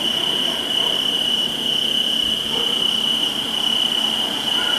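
Crickets chirping faintly in a continuous trill.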